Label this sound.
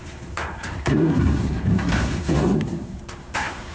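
handling noise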